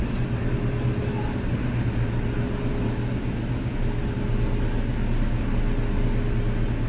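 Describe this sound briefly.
Electric subway train running through a tunnel, heard from the driver's cab.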